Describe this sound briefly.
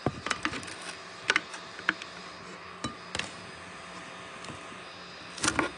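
Clicks, taps and a few sharper knocks from handling a 3D printer's flexible build sheet and the plastic parts printed on it, in irregular clusters, over a faint steady hum.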